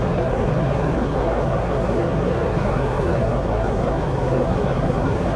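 Husqvarna YTA22V46 lawn tractor's 22-horsepower V-twin engine running steadily at full throttle while the tractor drives along.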